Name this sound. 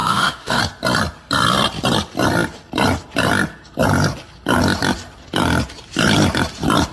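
wild boar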